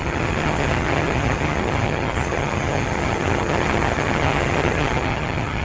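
Steady rushing ambience: an even noise with a deep low rumble, swelling slightly about five seconds in.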